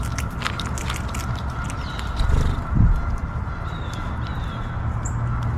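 Small birds, house sparrows among them, pecking and hopping among sunflower seed husks and peanuts on the ground: a quick scatter of small clicks, then two low thumps about halfway through, and a few faint short chirps later on.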